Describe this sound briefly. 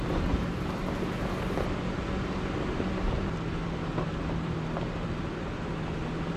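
Off-road vehicle's engine running at a steady low hum, with the rumble of tyres on a rough gravel track, heard from inside the cabin.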